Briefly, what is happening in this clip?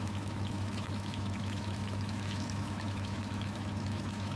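Spiced minced-meat kebabs shallow-frying in hot oil in a pan, a steady sizzle with a low hum underneath.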